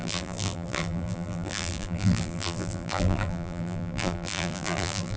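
Paper rustling and crackling as a folded instruction leaflet is handled, in a string of irregular crisp clicks.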